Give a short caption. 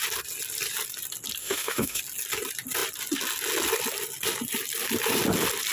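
Clear plastic stretch wrap crinkling and tearing as it is pulled off a pair of plastic stools, in irregular crackles and rustles.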